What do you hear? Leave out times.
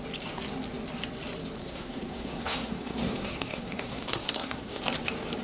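Piping bag being squeezed to pipe donut batter into a donut pan: faint crinkling and soft squishing with a few light clicks, over a low steady hum.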